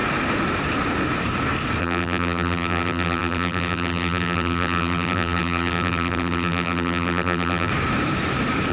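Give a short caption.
Motorcycle riding along at a steady pace: engine and wind-and-road noise run as one loud, even rush with no change in pitch, picked up by an action camera on the ride.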